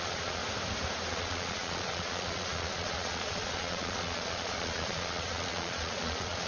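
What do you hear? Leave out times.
Narrow waterfall sliding down a steep rock face into a plunge pool: a steady, unbroken rush of falling and splashing water.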